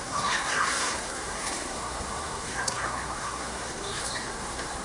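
Common mynas calling in a few short bouts. There are a couple of light clicks from tarot cards being handled.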